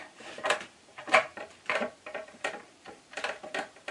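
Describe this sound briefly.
Metal clicks and scrapes as the cover is fitted back onto a DML305 lathe headstock and its screws are turned in with a hand tool.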